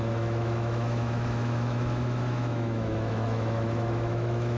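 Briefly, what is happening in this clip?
Onboard sound of a Bambino kart's small 50cc two-stroke engine (Comer C50) running on track.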